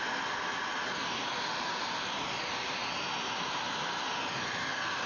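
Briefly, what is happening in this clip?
Bauer heat gun blowing steadily, melting beeswax into wood.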